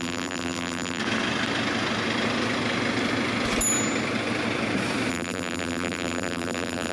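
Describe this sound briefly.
Diesel engine of a Liebherr LTM 1100-5.2 all-terrain mobile crane running steadily while it lifts.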